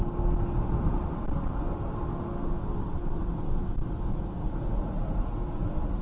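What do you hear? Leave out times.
Steady road and engine noise inside a moving car, picked up by a dashcam microphone: a loud, even rumble.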